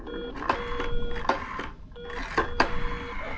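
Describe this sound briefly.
A telephone call being placed.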